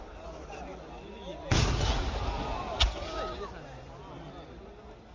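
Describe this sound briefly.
Aerial fireworks shells exploding in four loud bangs.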